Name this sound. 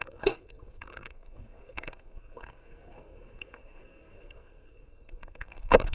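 water splashing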